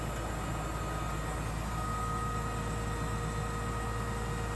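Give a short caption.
Drill rig engine running steadily while a Reed wheel-type pipe cutter works on 6-inch steel well casing, with a thin steady squeal that comes and goes. The cutter wheels are tracking into a spiral and scoring threads instead of cutting through.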